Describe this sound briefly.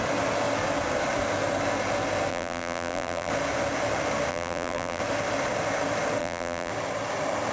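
Claas Lexion combine harvester working in wheat, threshing and unloading grain while a tractor runs alongside. A steady machinery drone with a constant whine.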